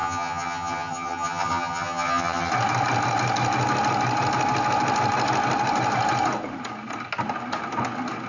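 Sewing machine stitching, running faster and louder about two seconds in, then stopping a couple of seconds before the end: a short top-stitched seam closing the turning opening of a lined stocking.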